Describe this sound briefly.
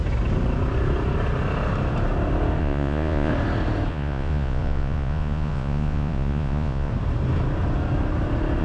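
Riding on a motorbike: steady wind rush on the microphone with the bike's engine running underneath, its pitch rising and falling with speed.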